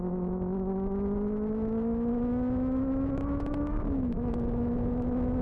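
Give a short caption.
Benelli 600i's 600 cc inline-four with an aftermarket IXIL exhaust pulling away under throttle.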